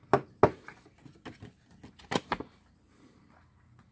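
Handling noise: the screwdriver being set down on the bench and a folded paper instruction leaflet being picked up and opened. There are two sharp clacks in the first second, softer rustling, then two more sharp clacks just after two seconds.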